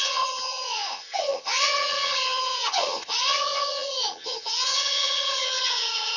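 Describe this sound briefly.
A toddler crying hard.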